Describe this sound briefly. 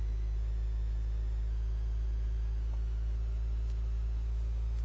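Steady low electrical hum, like mains hum picked up by the recording, with faint thin tones above it.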